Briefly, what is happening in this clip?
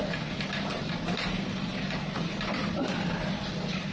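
Scattered small knocks and short creaks of a wooden step stool as a person climbs onto it and reaches overhead, over a steady low hum.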